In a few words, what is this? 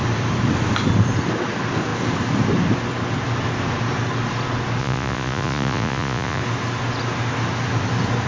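traffic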